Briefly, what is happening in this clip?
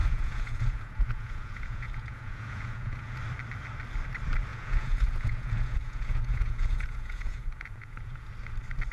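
Skis hissing over fresh snow on a downhill run.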